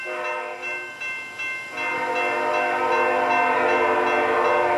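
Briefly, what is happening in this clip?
Approaching freight locomotive's air horn sounding several notes at once as a crossing warning.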